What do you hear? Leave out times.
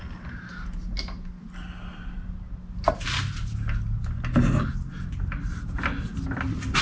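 Hands working a milling machine's piston vise and lifting out an aluminium piston: scattered clicks, light metal knocks and scrapes, over a steady low hum.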